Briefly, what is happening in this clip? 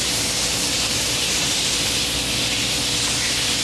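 Steady hiss with a faint low hum underneath, and a few faint clicks.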